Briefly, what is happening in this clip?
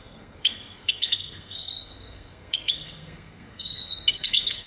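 European goldfinch singing: repeated phrases of rapid twittering and trills broken by short pauses and brief clear whistled notes.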